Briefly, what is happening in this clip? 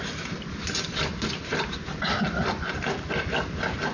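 Metal drain-cleaning cable being pushed and worked down an outdoor drain pipe, scraping and clicking irregularly against the pipe, to clear a drain clogged with dirt and sand.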